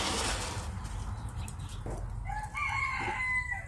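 A rooster crowing once, starting about two and a half seconds in, its last note held and falling slightly. A short burst of noise comes at the very start.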